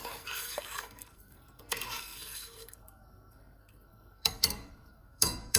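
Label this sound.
ladle and pot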